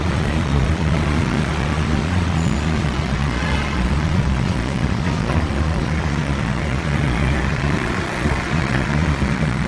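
Steady city road traffic noise: a continuous low rumble with no single event standing out.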